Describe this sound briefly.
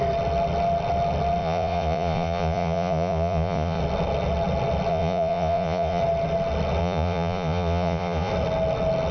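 Tyres and brakes on a fast descent down a paved mountain road: a steady whine that drifts slightly in pitch, over a continuous low rumble.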